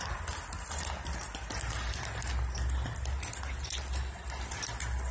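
Goats' hooves tapping on brick pavers: scattered sharp clicks, the loudest about three and a half seconds in.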